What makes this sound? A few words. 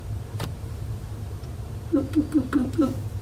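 laughter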